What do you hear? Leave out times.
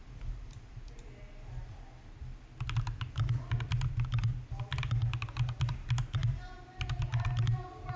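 Typing on a GMMK mechanical keyboard fitted with lubed Tangerine linear switches: a few scattered keystrokes.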